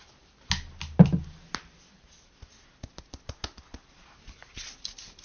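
Hands handling a small sunscreen product close to the microphone: a loud knock about a second in, then a quick run of light taps or clicks, and soft rubbing of skin near the end.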